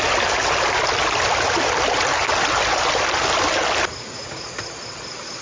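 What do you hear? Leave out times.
Shallow stream rushing over rocks.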